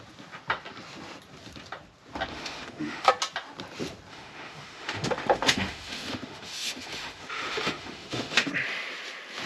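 Heavy 2/0 copper service-entrance cable being pulled through wood framing: irregular rubbing and scraping with scattered knocks as the thick cable drags over the studs and joists.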